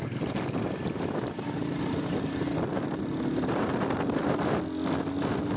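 70cc motorcycle engine running at a steady speed while riding, mixed with wind noise on the microphone; a steady engine note holds from about one and a half seconds in.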